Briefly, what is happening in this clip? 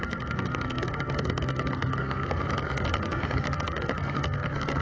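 A car driving, heard from a dashboard camera inside the cabin: steady engine and road noise.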